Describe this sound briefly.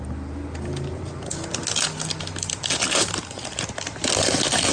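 A foil trading-card pack wrapper being torn open and crinkled by hand.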